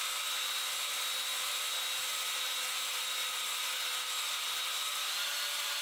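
A cordless drill spins a brush-type cylinder hone inside an engine cylinder bore, finishing the bore. The drill motor gives a steady whine over the scraping of the abrasive on the cylinder wall. The whine rises slightly in pitch about five and a half seconds in.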